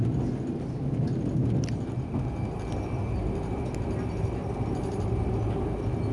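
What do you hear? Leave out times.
Passenger train running, heard from inside the car.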